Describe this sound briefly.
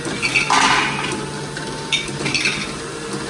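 LEGO Technic ball machine with geared Hailfire wheels and buckets running: small plastic balls clicking and clattering through the plastic mechanism over a faint steady motor hum.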